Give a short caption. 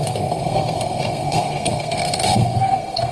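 Sharp clicks and knocks of hard plastic as a Jura Z6 coffee machine's brewing unit is handled and its hose-holder clip is pried loose with a small tool, over a steady faint hum.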